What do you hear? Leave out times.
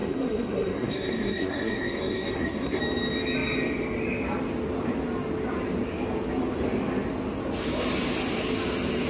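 Southern Class 455 electric multiple unit moving slowly along a station platform.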